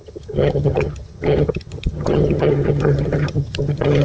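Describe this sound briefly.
Water sloshing and gurgling around a camera held underwater, muffled, with scattered small knocks and scrapes as a gloved hand works over gravel.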